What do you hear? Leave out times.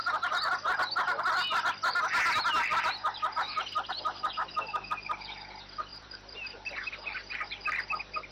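A dense chorus of wild birds calling rapidly and over and over.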